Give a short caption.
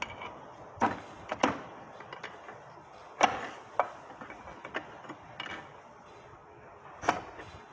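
Steel pry bar working at the seam between a Honda six-speed transmission case and its bell housing: a run of irregular metallic clicks and knocks as the case, held by sealant, is pried loose.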